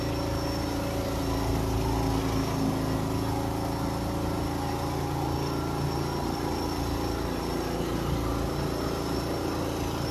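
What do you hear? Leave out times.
Straw bedding machine (pailleuse) running steadily as it spreads straw, its engine and mechanism going without a break.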